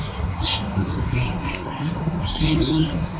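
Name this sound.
bird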